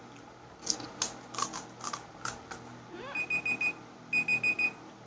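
A timer alarm beeping, in groups of rapid high beeps about once a second, starting a little past halfway: the five-minute time limit has run out. Before it come a few sharp crisp cracks of panipuri shells being broken open.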